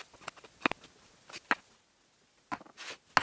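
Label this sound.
hand tools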